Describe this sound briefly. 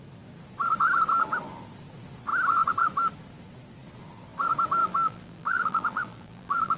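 Female zebra dove (perkutut) calling.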